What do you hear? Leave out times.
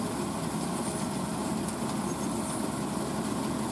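Kartar TAF 360 crawler-track rice combine harvester running loud and steady while cutting and threshing rice.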